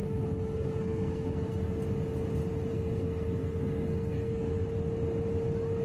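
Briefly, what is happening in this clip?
Jet airliner cabin noise heard from a window seat over the wing during the descent to landing.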